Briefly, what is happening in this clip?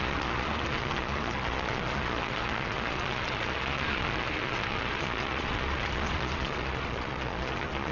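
Steady rainfall, a faint continuous hiss that swells and eases slowly, with a few sharper drop ticks here and there.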